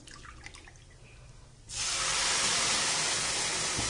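Water pouring in a steady stream from a steel pot into a plastic measuring cup, a rushing hiss that starts suddenly about two seconds in.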